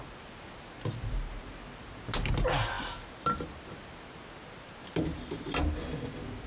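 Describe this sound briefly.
Hand tools and metal parts handled on a tractor's steel floor plate: scattered clinks, scrapes and rubbing, with several sharper metal knocks.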